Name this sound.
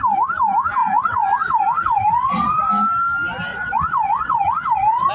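police siren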